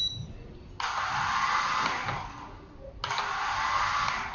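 Drone remote control beeping, one high-pitched beep lasting about half a second right at the start, the signal that its 360-flip button has been pressed. After it come two bursts of steady hiss, each about two seconds long.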